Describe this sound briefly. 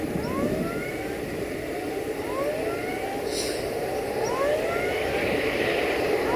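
Diesel engine of a 060-DA (LDE2100) diesel-electric locomotive running as it approaches with a freight train, growing slowly louder.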